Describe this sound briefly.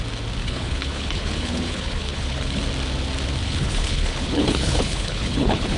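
Rain pattering on a car's windshield and roof with many sharp drop taps, heard inside the cabin over the low rumble of the car driving on a wet road.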